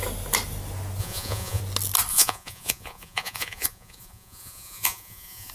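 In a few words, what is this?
wrapping paper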